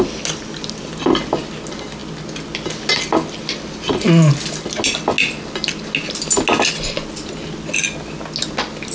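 Metal fork clicking and scraping against a plate in irregular strokes as a meal is eaten, with chewing and mouth sounds in between.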